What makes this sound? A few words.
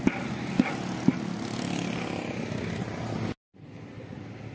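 boiling syrup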